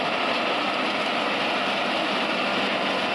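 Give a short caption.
John Deere combine harvester running steadily while harvesting corn.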